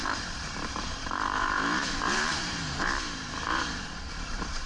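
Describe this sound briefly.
Dirt bike engine revving up and down over and over as it is ridden along a rough trail, with wind rumbling on the microphone and scattered knocks and clatter from the bike over rocky ground.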